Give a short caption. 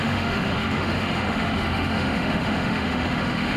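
Onboard sound of a Restricted Box Stock winged micro sprint car: its engine running steadily at a nearly constant pitch, with rushing wind and track noise over the car.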